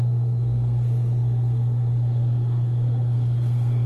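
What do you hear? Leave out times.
Steady low electric hum of an industrial sewing machine's motor running idle.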